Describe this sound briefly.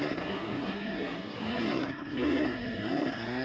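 Dirt bike engine being ridden hard on a trail, revving up and down over and over as the throttle is opened and closed, with a rattle of the bike over rough ground.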